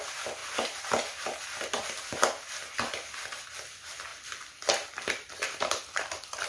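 A spoon mixing mashed bananas, margarine and sugar in a plastic bowl: irregular knocks and scrapes of the spoon against the bowl, several a second.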